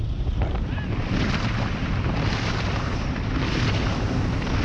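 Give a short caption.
Motorboat running at speed: wind buffeting the camera's microphone over a low rumble.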